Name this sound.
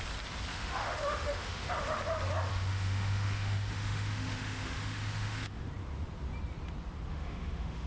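fountain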